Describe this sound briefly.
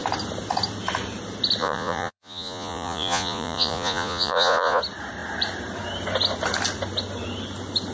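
Cheena Aseel hen with her newly hatched chicks in a coop: chicks peeping amid many small taps and clicks.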